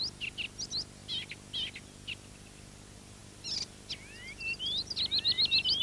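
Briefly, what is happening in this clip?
Small songbirds singing and chirping.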